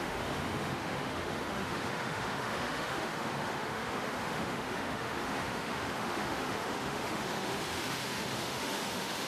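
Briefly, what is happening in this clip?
Ceccato Aquarama Stargate S7 rollover car wash in its brush-wash stage.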